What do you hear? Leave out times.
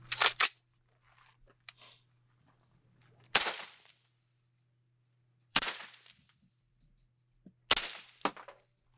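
Suppressed short-barrelled AR-style rifle firing single shots through a prototype .30-calibre suppressor.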